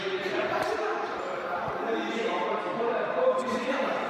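Indistinct chatter of several people echoing in a gym hall, with a few light knocks and thuds mixed in.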